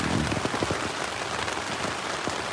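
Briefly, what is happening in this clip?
Rain falling steadily on the tent's fabric, heard from inside the tent: a dense, even patter with scattered individual drops.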